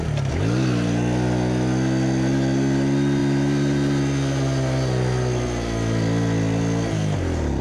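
Small step-through motorbike engine under throttle on an uphill ride: its note dips and climbs again about half a second in, holds steady and high, then drops sharply near the end as the throttle is eased.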